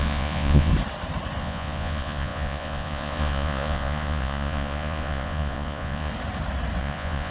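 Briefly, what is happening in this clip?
Freight train passing at speed, its cars rolling by with a loud low rumble.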